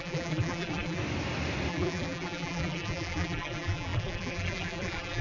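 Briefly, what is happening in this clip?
Road traffic passing close by, cars and motorbikes in a steady rumble, mixed with the Boeing 777-300ER's GE90 engines approaching for landing.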